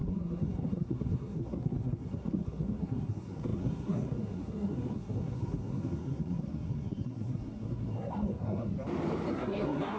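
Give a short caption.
A car driving, heard from inside the cabin as a steady low rumble of engine and road noise.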